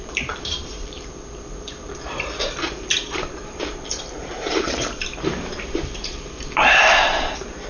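Close-up eating sounds: cold radish-kimchi noodle broth being slurped and sipped from the bowl, with a louder slurp about six and a half seconds in and scattered light clicks of utensils against the bowl.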